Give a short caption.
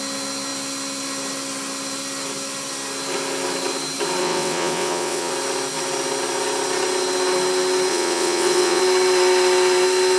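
CNC router spindle running steadily while its bit engraves lines into a wooden board: a steady whine over cutting noise.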